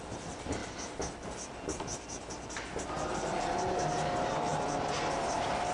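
Marker writing on a whiteboard, heard faintly as short strokes and scratches. A faint steady tone comes in about halfway through.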